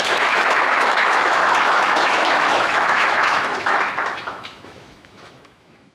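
Audience applauding, a dense steady patter of many hands clapping that thins out and fades away over its last two seconds.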